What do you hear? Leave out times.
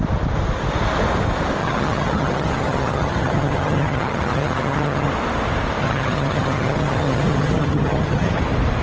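Ocean surf breaking on the beach, a steady wash of noise, with wind buffeting the phone's microphone in low gusts a few times.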